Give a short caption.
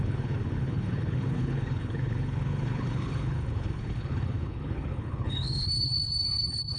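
Motorcycle engine of a sidecar tricycle running steadily, heard from the sidecar.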